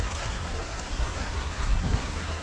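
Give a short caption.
Heavy rain falling, a steady dense hiss with a low rumble underneath.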